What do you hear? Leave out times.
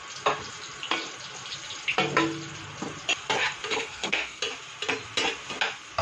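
Wheat-flour batter fritters (pua) sizzling in hot oil in a black kadhai, with frequent sharp clicks and scrapes of a metal slotted spoon against the pan as the fritters are turned and basted.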